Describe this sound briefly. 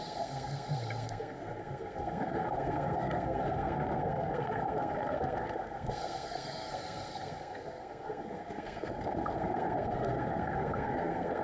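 Scuba diver breathing through a regulator underwater: a short hiss on each inhalation.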